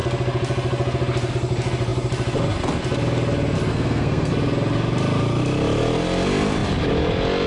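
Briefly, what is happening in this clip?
Motorcycle engine idling with an even pulsing beat.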